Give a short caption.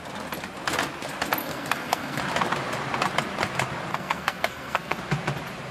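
A 7.25-inch gauge miniature train running past close by, its wheels clicking over the rail joints in a quick, uneven run of clacks over a low running hum.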